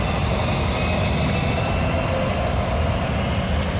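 Tractor-trailer semi truck driving past, a steady rumble of engine and road noise.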